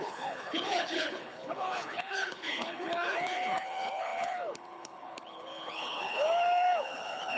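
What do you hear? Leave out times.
A crowd of spectators cheering and shouting, with many voices overlapping and several long drawn-out calls.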